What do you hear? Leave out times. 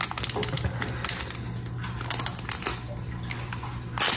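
Foil wrapper of a Pokémon booster pack crinkling and tearing as it is opened by hand.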